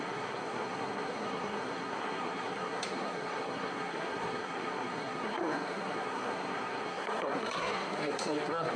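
Small glass bowls knocking and clinking against each other and on a tabletop: a faint clink, a sharp knock about halfway through, then a quick run of ringing clinks near the end. A steady hiss lies under it all.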